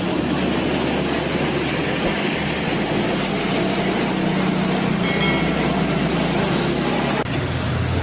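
Steady street traffic noise from motorbikes and other vehicles running, with a short high tone about five seconds in.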